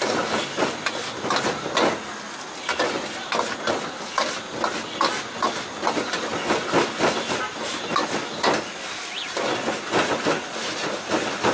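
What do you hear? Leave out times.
Egg fried rice with vegetables sizzling in a wok over a high gas flame, with a steel ladle repeatedly clanking and scraping against the wok as the rice is stirred and tossed.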